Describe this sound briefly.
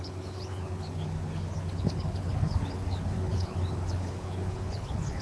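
Small birds chirping, many short high chirps overlapping in quick succession, over a steady low hum.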